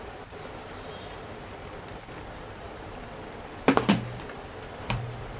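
Rice scooped with a plastic measuring cup from a plastic storage container, with a brief hiss of grains about half a second in. The container's plastic lid is put on and pressed shut: a quick pair of hollow knocks about three and a half seconds in and single knocks near the end. A steady hiss of heavy rain runs underneath.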